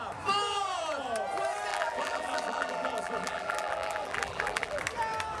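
A man and a woman singing live into microphones, ending on a long held note, with a crowd cheering over them.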